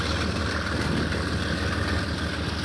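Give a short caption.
Diesel locomotive engine running steadily under a freight train of loaded hopper wagons rolling past.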